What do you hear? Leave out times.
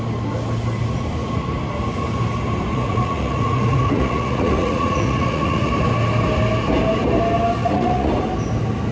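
JR West 227 series electric train pulling away from the platform, its motors giving a tone that rises slowly in pitch as it gathers speed.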